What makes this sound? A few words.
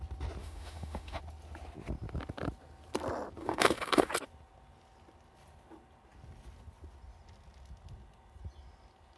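squirrel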